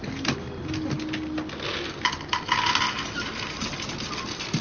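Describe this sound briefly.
Handling noises at wire dog crates while a dog toilet tray is changed.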